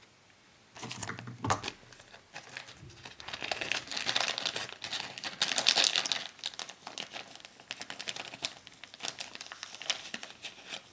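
Clear plastic packet of fly-tying material being handled, crinkling and rustling in irregular bursts from about a second in until near the end, loudest about halfway through.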